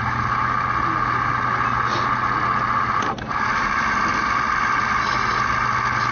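Nakamichi 480Z cassette deck winding tape at high speed: a steady whir of the tape transport fast-forwarding, broken by a click about two and a half seconds in as it switches to rewind, then whirring again until it stops with a click near the end. A low steady hum runs underneath.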